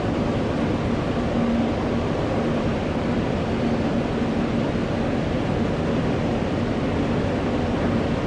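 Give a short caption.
Steady jet engine noise: an even rush with a faint low hum that holds the same loudness throughout.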